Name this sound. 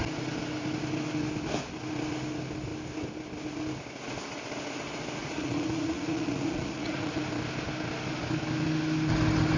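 forklift engine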